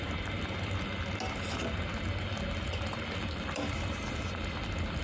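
Raspberry and currant jam bubbling steadily at a boil in a stainless steel pot, with a metal spoon clicking against the pot twice as the foam is skimmed.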